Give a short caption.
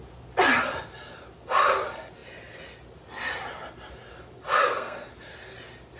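A woman breathing hard with exertion.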